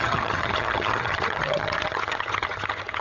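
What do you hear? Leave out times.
Crowd of guests clapping and cheering.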